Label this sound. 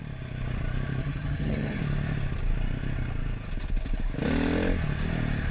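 dirt bike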